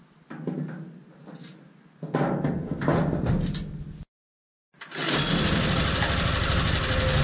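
Plastic grass box being handled and fitted onto a Swardman Edwin reel mower: a sharp knock, then clattering and hollow clunks. After a short break, the mower's Briggs & Stratton petrol engine runs steadily from about two-thirds of the way in.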